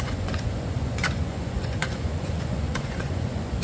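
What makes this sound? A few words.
taps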